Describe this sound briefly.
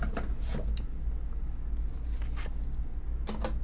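Light knocks, clicks and rustles of small merchandise items and a book being handled and set down, over a steady low hum.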